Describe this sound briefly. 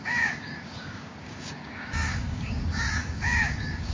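A flock of house crows cawing, short calls coming again and again, often close together or overlapping.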